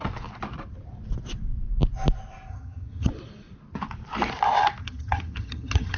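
Handling of a cardboard accessory box and its plastic-bagged power adapter and cables: sharp clicks about two seconds in and again a second later, then crinkling and rustling of plastic.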